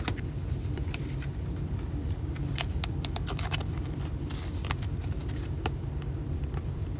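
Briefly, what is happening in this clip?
Baseball trading cards being handled and flipped through by hand: scattered light clicks and flicks of card stock, with a few short rustles of plastic or foil wrapper, over a steady low hum.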